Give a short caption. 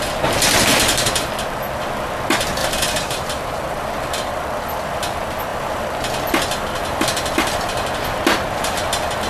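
Inside a Mercedes-Benz Citaro G articulated bus on the move.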